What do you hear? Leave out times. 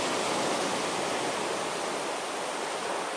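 Sea waves breaking and washing up a beach.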